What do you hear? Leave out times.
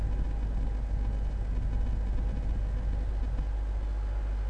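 Steady low rumble with hiss and a faint steady hum.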